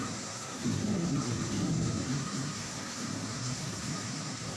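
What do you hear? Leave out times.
Heavy rain pouring steadily, with thunder rumbling low under it.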